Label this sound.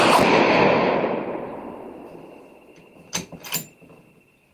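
rifle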